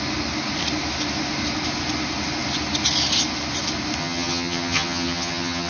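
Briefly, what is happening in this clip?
A steady low hum with a hiss over it, like a running fan or other appliance. A few brief soft paper crackles stand out from it as the pages of a small paper booklet are turned by hand.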